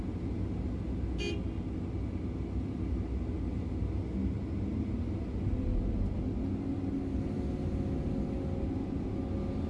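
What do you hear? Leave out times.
Excavator diesel engine running steadily, heard from inside the operator's cab, with steady whining tones above the engine drone.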